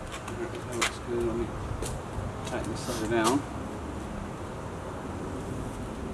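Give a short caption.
A few sharp clicks from bolts and hardware being handled on a steel rolling tool cabinet, with brief low voices between them over a steady low hum.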